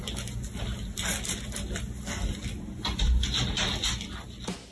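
Paintbrush dabbing glue onto scrunched paper towel over a crinkly plastic bag: a run of rustles and soft taps, with a dull bump about three seconds in. The handling sounds stop shortly before the end.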